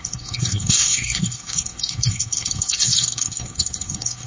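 Cooking oil poured into a hot aluminium kadai, sizzling and crackling faintly in short spells, about half a second in and again about two and a half seconds in.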